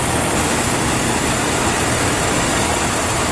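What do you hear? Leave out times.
Rice combine harvester running in the crop: a steady engine under load with the hiss and rattle of its cutting and threshing machinery, growing louder as it comes close.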